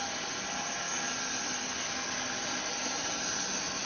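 Homemade electric bandsaw mill running steadily, its blade sawing through an elm log with an even hiss and a faint motor hum. The blade has already cut a whole ash log and still cuts fine.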